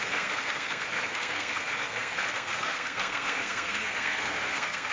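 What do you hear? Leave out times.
Heavy downpour falling on a flooded street, a steady dense hiss of rain splashing into standing water.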